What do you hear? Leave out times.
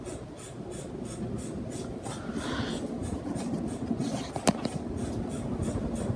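Running ceiling fans, with a Hunter Reverse Aire in view.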